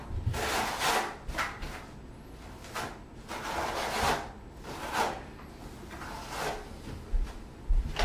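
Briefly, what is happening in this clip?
Trowel scraping and combing thinset tile mortar in a run of short, irregular strokes, spreading it across the floor and onto the back of a large porcelain tile.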